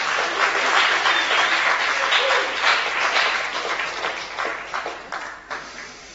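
Audience applauding, many hands clapping together; the clapping thins out and dies away about five and a half seconds in.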